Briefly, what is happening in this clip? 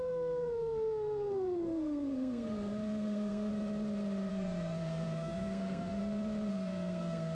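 A drone's electric motors and propellers whining at a steady pitch.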